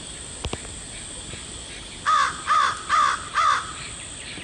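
A sharp click, then a crow cawing four times, about half a second apart.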